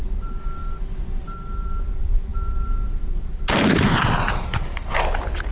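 A .45-70 black powder cartridge rifle fires a single shot about two-thirds of the way through: a loud blast with a long rumbling tail. Near the end comes a short ringing ding as the bullet hits a distant steel target. Faint short beeps repeat before the shot.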